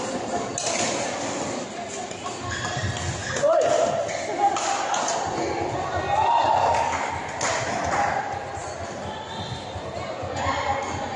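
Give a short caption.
Badminton rally in a large hall.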